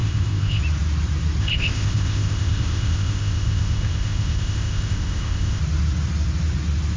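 Steady low rumble and hiss from an outdoor wildlife-camera microphone, with two brief high bird chirps about a half and one and a half seconds in.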